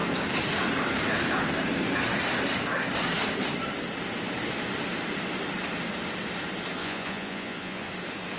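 A train running by on the track, wheels clattering over the rail joints; the noise fades steadily over the second half as it draws away.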